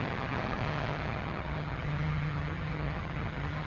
At the intersection, Traffic Sound, Through different shops and homes
Please turn up the volume
Binaural recordings, Zoom H4n+ Soundman OKM II
Zhongshan District, Taipei City, Taiwan, 17 February 2014, 16:20